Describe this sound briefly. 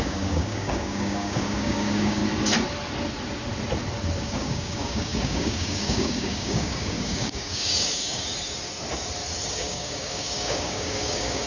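Class 313 electric multiple unit running past on the track: a steady low rumble of wheels and motors.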